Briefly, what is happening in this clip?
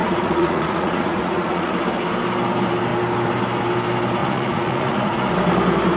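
Electric air compressor running with a steady mechanical hum over a hiss, switching on abruptly.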